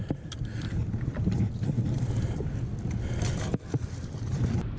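Wind buffeting the microphone, a steady low rumble, with a few sharp clicks over it.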